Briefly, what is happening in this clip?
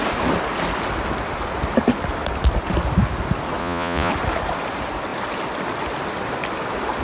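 River water rushing and splashing over rocks in shallow riffles, heard from just above the surface.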